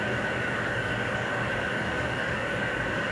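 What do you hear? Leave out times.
7-ton-class liquid rocket engine (Nuri's third-stage engine, kerosene and liquid oxygen) firing at steady thrust during a long-duration hot-fire test: a loud, unbroken rush of noise with a steady high-pitched tone running through it.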